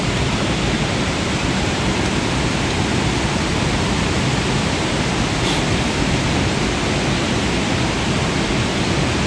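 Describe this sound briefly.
Mountain creek water rushing steadily over rocks, with a few faint short ticks.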